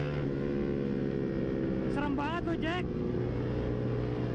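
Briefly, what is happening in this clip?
Motor scooter engine and exhaust heard from the rider's seat, running at road speed.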